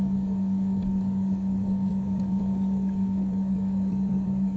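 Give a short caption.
A steady low hum at a single pitch that starts abruptly and does not change, with faint small clicks scattered over it.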